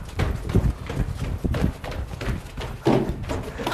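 Feet of two people jumping open and closed and running on a carpeted floor: a quick, irregular patter of soft thuds.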